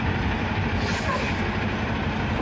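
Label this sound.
semi-truck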